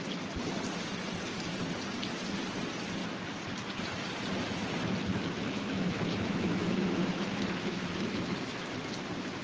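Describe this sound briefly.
Hailstorm.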